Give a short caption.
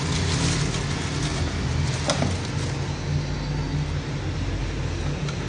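A steady low hum underneath the unpacking of a rim lock: a cardboard box being opened and the lock pulled from its plastic bag.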